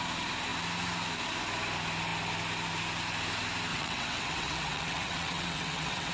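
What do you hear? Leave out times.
Engine of a Black Shark 800 remote-controlled tracked slope mower running steadily at an even level while the machine drives and turns.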